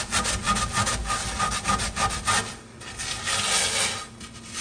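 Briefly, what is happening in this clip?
Coarse salt scoured around a cast iron skillet with a scrub sponge: a continuous gritty scraping in rapid strokes.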